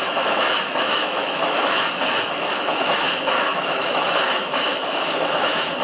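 Freight train passing through a station platform without stopping: a steady loud rolling rush of wheels on rails, with a faint repeating clatter.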